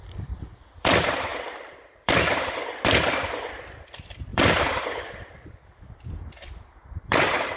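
Five shotgun shots fired one at a time at uneven intervals, each with a sharp crack followed by a fading echo.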